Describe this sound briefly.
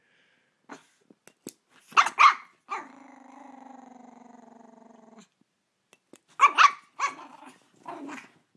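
Brussels Griffon, a small dog, giving short sharp barks at intervals.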